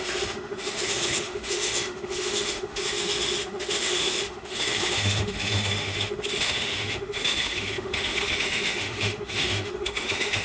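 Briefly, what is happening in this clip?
Electric wood lathe running with a steady motor hum while a hand-held tool scrapes the spinning bamboo workpiece, a continuous rasping hiss with brief breaks.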